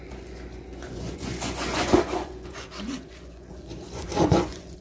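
Iceberg lettuce leaves crinkling and tearing as hands pull the head apart on a wooden cutting board, with two louder crunches, about two seconds in and again near the end.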